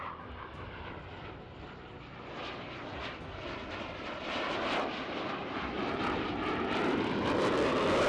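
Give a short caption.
Spanish Air Force F/A-18 Hornet's twin General Electric F404 turbofan jet engines passing in a display flight.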